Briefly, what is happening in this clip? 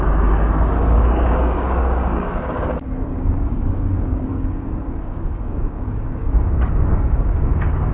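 Engines of buses running and pulling past close by amid steady road-traffic noise. The rumble sits low and swells loudest as buses go by.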